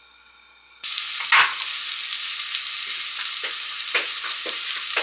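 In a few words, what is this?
frying pan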